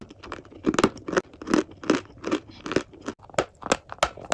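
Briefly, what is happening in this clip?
Close-miked biting and chewing of a crumbly chalk-like lump.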